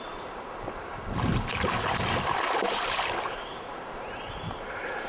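Trout splashing and thrashing at the water surface in a burst lasting about two seconds.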